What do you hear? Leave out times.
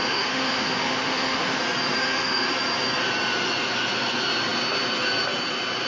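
Waring Pro electric meat grinder running under load, grinding raw venison into hamburger.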